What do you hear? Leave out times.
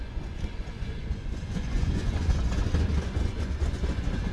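Freight train of open gondola wagons rolling past at speed: a steady rumble of wheels on the rails with clickety-clack over the rail joints, swelling and easing as the wagons go by.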